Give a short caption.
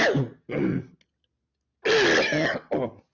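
A person coughing and clearing their throat, several loud separate bouts in quick succession.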